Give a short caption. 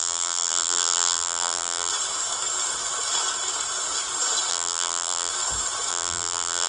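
Steady steam hiss from the YouChoos sound decoder in a Hornby Royal Scot model locomotive, played through its small speaker, with no chuffs.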